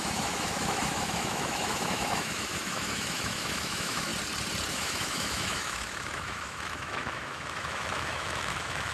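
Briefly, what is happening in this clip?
Motorcycle on the move: steady rush of wind and road noise with the engine running underneath, opened by two short horn beeps in quick succession.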